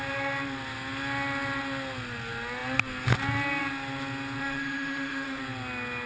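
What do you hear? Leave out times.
Tuned 2008 Ski-Doo Summit 800 cc two-stroke snowmobile engine running at high revs through deep powder.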